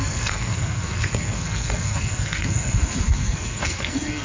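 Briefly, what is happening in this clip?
Insects droning steadily on one high pitch, over a low rumble on the microphone.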